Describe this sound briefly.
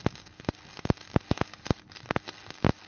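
Shielded metal arc (stick) welding with an E6013 electrode on steel plate.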